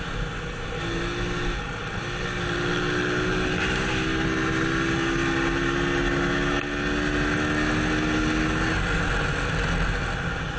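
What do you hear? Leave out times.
Dirt bike engine heard from on the bike, running hard on the straights and dropping in pitch as the throttle is backed off for each turn, several times over, with wind noise.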